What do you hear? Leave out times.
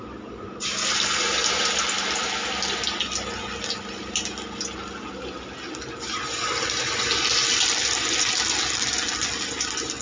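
Singhara (water-chestnut) flour pakora batter sizzling and crackling in hot deep-frying oil.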